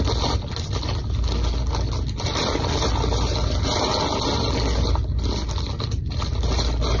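Clear plastic bag crinkling and rustling irregularly as it is handled and worked at to get it open.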